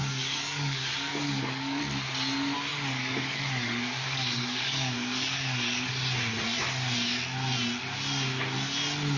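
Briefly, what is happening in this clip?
Two angle grinders fitted with sanding discs running against wooden boards: a steady whirring hiss.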